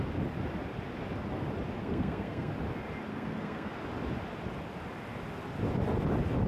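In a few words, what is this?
wind noise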